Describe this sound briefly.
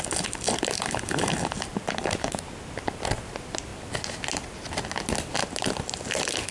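A Kit Kat wrapper being handled and opened: the red plastic outer wrapper tearing and the white paper inner wrapper crinkling as it is unfolded.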